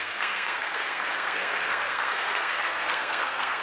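Crowd of spectators applauding steadily.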